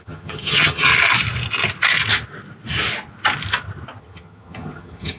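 Irregular scraping, rubbing and clicking of metal parts as the Valvetronic servomotor is worked into place on a BMW N55 engine, its worm gear not yet meshing with the eccentric shaft gear.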